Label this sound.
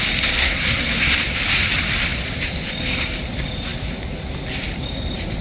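leaves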